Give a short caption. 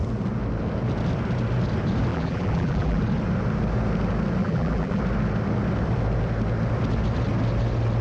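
Motorcycle engine running at a steady high track speed, heavily mixed with wind rush over the camera.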